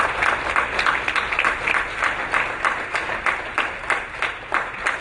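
Audience applauding, with sharp claps coming about three to four a second and slowly dying down.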